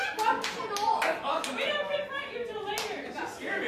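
A handful of scattered hand claps, irregular rather than in a rhythm, most of them in the first second and a half and one more about three seconds in, over people talking.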